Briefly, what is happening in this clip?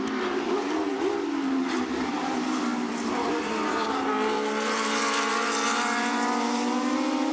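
Historic Formula 2 single-seater racing cars running at high revs as they pass. The engine notes climb and drop back again and again through gear changes and lifts for the corners.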